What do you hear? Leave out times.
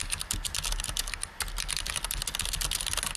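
Continuous typing on a low-profile computer keyboard with white chiclet keys: a dense, rapid stream of key clicks with short breaks now and then.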